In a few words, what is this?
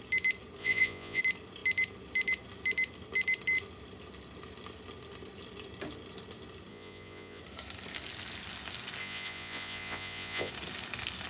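frying dumplings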